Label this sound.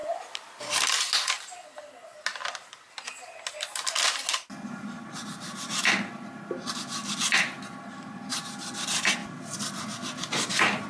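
knife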